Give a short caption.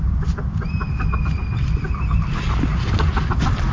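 Chickens clucking.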